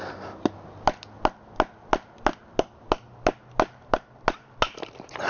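A wooden baton strikes the spine of a Morakniv Robust knife in a quick, even series of about a dozen blows, about three a second, driving the blade into a crack to split a piece of wood.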